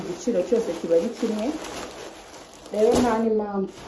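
A woman talking, then a louder drawn-out vocal sound near the end.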